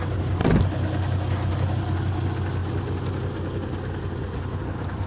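Volvo D5244T 2.4-litre five-cylinder turbodiesel idling steadily, with a single sharp thump less than a second in.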